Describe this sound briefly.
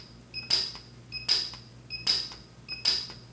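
PUK U5 micro TIG welder firing in rapid-fire mode, pulsing its arc onto wire-fed filler on steel.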